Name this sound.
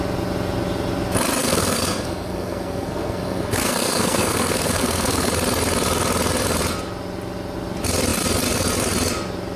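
air hammer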